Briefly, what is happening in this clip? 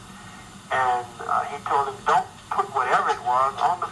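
Speech: a person's voice talking in runs of phrases.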